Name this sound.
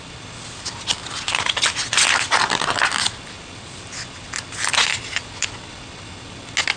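book pages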